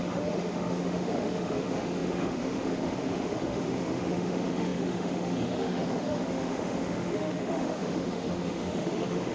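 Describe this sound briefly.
Forklifts running in a loading bay, over a steady mechanical hum.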